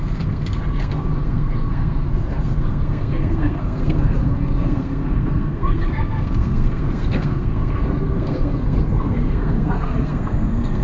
Huangpu District, Shanghai - Line 8 (Shanghai Metro)
from Laoxime Station to South Xizang Road Station, Binaural recording, Zoom H6+ Soundman OKM II
Shanghai, China, 30 November 2013